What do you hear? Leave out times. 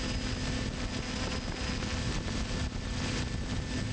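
DJI F550 hexacopter's electric motors and propellers running steadily in flight, heard from the camera on the craft, with wind buffeting the microphone. The motor tone shifts in pitch a few times as the craft manoeuvres.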